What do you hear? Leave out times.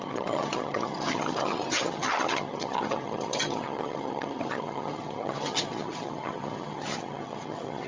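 Workshop handling noises under a scooter: a brief scrape.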